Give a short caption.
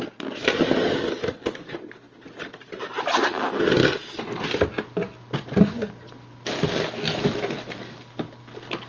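Cardboard box and packaging being handled and rummaged through by hand during an unboxing: irregular knocks, scrapes and clicks.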